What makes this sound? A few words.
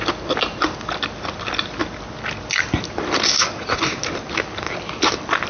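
chewing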